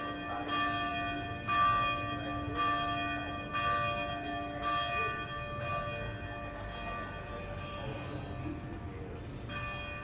Soundscapes > Urban
250810 060136 PH Church bell ringing for early mass in Balayan
Church-bell ringing for early Mass in Balayan. I made this recording at about 6AM, in front of the old church of balayan (Immaculate Conception Parish Church), in Batangas province, Philippines. In the background, the atmosphere of the small town, with traffic and people talking. Recorded in August 2025 with a Zoom H5studio (built-in XY microphones). Fade in/out applied in Audacity.
ambience, atmosphere, Balayan, bell, church, church-bell, field-recording, honking, horn, Mass, morning, people, Philippines, soundscape, town, traffic, urban, vehicles, voices